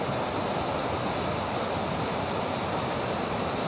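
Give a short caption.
Water rushing with great force through an open sluice gate into a canal, a steady churning of whitewater.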